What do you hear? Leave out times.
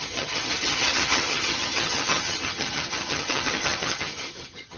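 A paper packet crinkling and rustling as dried herbs are shaken and pushed out of it into the narrow neck of a large glass bottle, in a steady rustle of many small ticks.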